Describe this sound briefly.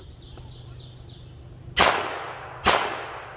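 Gunshots.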